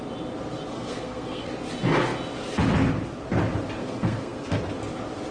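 Clunks and knocks of a petrol earth auger's steel frame being turned and set down on a table: a dull thud about one and a half seconds in, the loudest sharp knock just under two and a half seconds in, then a few lighter knocks.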